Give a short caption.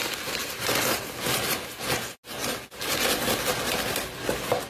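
Dry Jiffy cornbread mix being shaken out of its paper pouch into a mixing bowl, the paper crinkling and the powder pattering in, in three stretches with short gaps between them.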